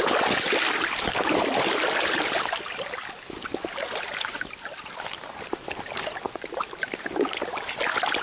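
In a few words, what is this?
water splashing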